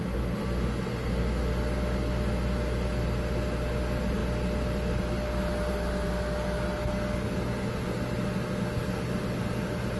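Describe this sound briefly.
Thunder Laser CO2 laser engraver running an engrave job on wood: a steady mechanical hum from its exhaust fan and air assist, with a faint steady whine as the laser head moves.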